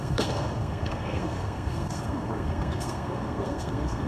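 A single sharp, loud pop about half a second in: a baseball smacking into a leather glove, over a steady ballpark background with faint distant voices.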